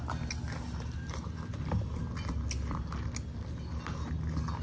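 Boston terrier chewing a dried, fur-on lamb ear: irregular small crunches and clicks of teeth working the chew.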